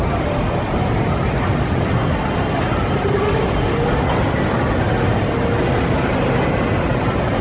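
Steady low rumble of a Gerstlauer steel family roller coaster train running on its track, with faint voices in the background.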